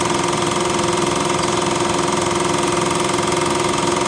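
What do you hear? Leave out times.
Regular 8 mm film projector running: a steady mechanical hum with a constant whine.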